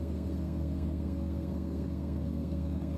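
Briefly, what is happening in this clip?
Rotax 912 four-cylinder engine and propeller of an Aquila A210 light aircraft droning steadily in flight, heard inside the cockpit.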